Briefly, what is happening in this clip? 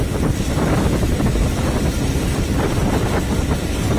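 ATV engine running steadily while riding along a road, with wind rushing and buffeting over the microphone. The engine is a constant low hum under the rush of wind and road noise.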